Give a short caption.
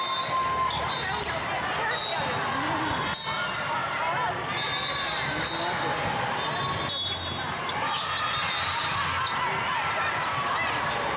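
Busy indoor volleyball hall din: balls being struck and bouncing.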